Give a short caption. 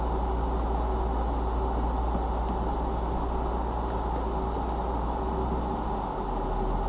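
Car engine idling, heard from inside the cabin.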